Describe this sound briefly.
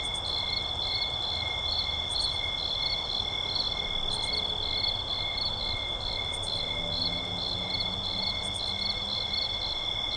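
Night chorus of calling insects.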